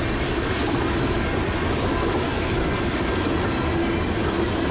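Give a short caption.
Freight cars (tank cars and covered hoppers) rolling past close by, their steel wheels running over the rails with a steady, loud, unbroken noise.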